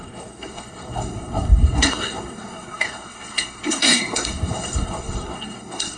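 Metal forks and spoons clinking and scraping on glass plates during eating, with scattered light clicks and one loud ringing clink about three and a half seconds in.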